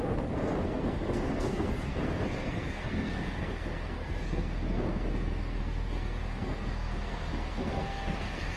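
Transport for Wales passenger train running past along the platform close by, a loud, steady rumble of wheels on track and running gear that eases slightly near the end.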